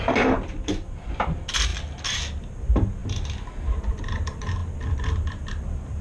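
One-handed trigger bar clamp being worked tight on a wooden table edge: a run of small ratcheting clicks, with two short scrapes about one and a half seconds in.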